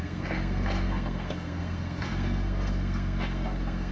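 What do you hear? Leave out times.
A heavy engine runs steadily, its pitch shifting slightly now and then.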